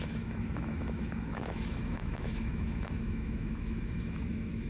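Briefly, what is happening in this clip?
Garden ambience: a steady high insect trill throughout, with scattered soft clicks and rustles close by.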